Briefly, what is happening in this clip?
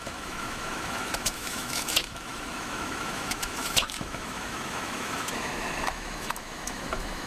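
Chopsticks stirring and clinking in a small aluminium camping pot.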